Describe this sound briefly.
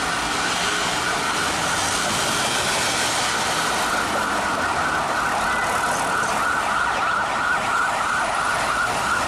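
Scania fire engine's siren.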